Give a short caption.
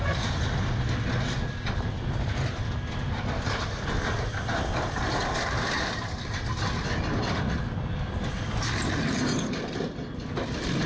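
Scrap metal clattering, banging and crashing as a crane's lifting magnet pulls it off a trailer and drops it, over the steady running of the machine's engine.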